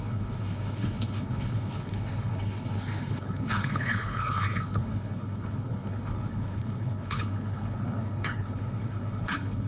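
A rolled scrambled-egg quesadilla frying in a pan, a soft steady sizzle of hot fat that swells for about a second, around four seconds in, as the tortilla is turned. Near the end come three sharp clicks of a metal slotted spatula against the pan, the last the loudest.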